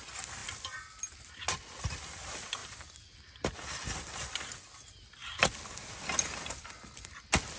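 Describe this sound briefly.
Metal garden rake scraping through ash and charred wood, raking over the coals of a burned-out fire.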